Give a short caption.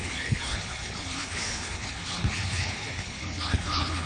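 Footballs being kicked on a grass pitch, frequent short sharp thuds scattered irregularly, with players' voices calling out across the field.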